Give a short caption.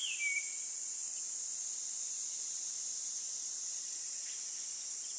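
Small birds chirping in quick runs of short, repeated notes, several times over, above a steady high-pitched hiss.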